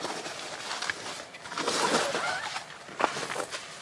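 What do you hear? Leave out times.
Nylon fabric rustling and a few light clicks as a Nemo Stargaze folding camp chair is pulled from its carry bag and its frame is unfolded.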